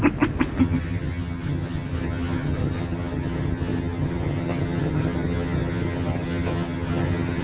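A few bursts of laughter in the first second, then soft rubbing as a hand strokes a cat's fur, over a steady low rumble.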